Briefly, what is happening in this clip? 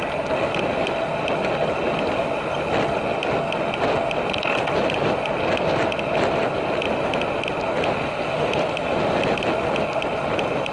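Road bicycle riding along paved road, picked up by a handlebar-mounted action camera: steady tyre and road noise mixed with wind, with many small ticks and rattles.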